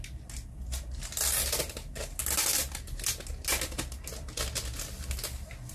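Clear cellophane wrapping on small photocard packs crinkling and rustling in irregular bursts as fingers peel it off, with small clicks and taps of the card packaging.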